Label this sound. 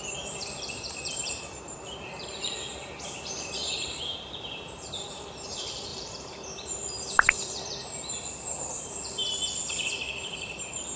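handled parts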